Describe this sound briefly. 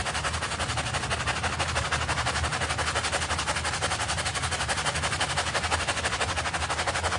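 Stiff plastic-bristled brush scrubbing a soapy carpet sample on a stone surface: rapid, steady back-and-forth strokes through wet foam.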